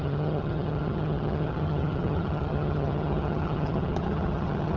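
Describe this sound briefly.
Off-road vehicle's engine running steadily at low revs, heard from inside its metal cab as it creeps along a rough track. The engine note holds even throughout, with only slight shifts in pitch.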